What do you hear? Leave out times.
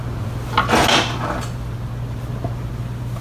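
Someone rummaging through a kitchen drawer of utensils.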